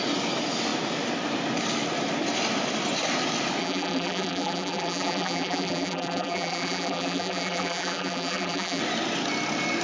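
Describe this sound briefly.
Steady outdoor background noise.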